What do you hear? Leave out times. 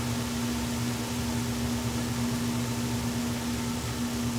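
Liquid ammonia poured onto chromium trioxide flakes.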